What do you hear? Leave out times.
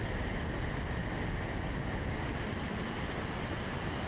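Steady rushing wind noise from an RC airplane in flight, heard through a camera mounted on board, with a thin high motor whine that glides up and down in pitch several times as the throttle changes.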